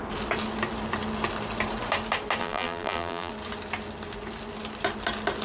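Wooden spatula scraping and knocking against a nonstick frying pan while stirring egg frying in oil, which gives a light sizzle. The sharp clicks come in quick runs about one and a half seconds in and again near the end, over a steady low hum.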